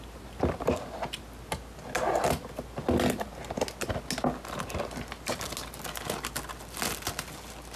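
Plastic wrap crinkling and tearing amid irregular clicks and taps as a cardboard blaster box of trading cards is unwrapped and handled.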